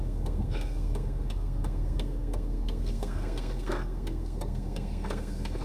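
Steady low hum in a car cabin, with a light, even ticking at several ticks a second.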